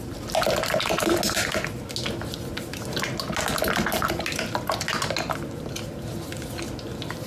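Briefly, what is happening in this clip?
A spatula stirring thick sour cream and mayonnaise in a glass bowl.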